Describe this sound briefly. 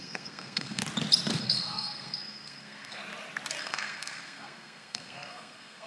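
Basketball bouncing on a wooden sports-hall floor during play: sharp bounces at irregular intervals, with voices calling across the large, echoing hall.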